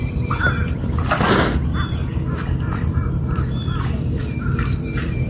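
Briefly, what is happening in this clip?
Calm lakeside ambience: faint bird calls come and go over a low steady rumble.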